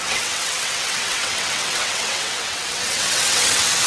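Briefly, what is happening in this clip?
Metre-gauge steam locomotive blowing off steam.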